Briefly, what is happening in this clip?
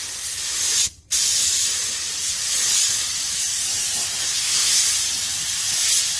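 Compressed-air gravity-feed paint gun hissing steadily as it sprays clear coat. The trigger is let off briefly a few times.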